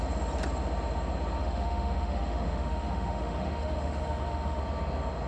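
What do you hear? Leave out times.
Class 67 diesel-hauled Pullman train pulling away: steady low engine and wheel rumble that slowly fades as the train draws off.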